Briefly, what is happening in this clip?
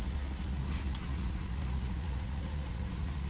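Inside an Ikarus 127V city bus on the move: the engine hum and road noise of the bus in motion.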